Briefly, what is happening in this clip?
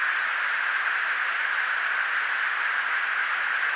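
Steady hiss of a Navy fighter jet's cockpit intercom recording, an even band of noise with the aircrew silent.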